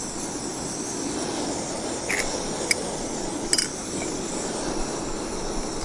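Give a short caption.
Camp stove burning under a small steel pot of boiling potatoes: a steady rushing sound that rises and falls.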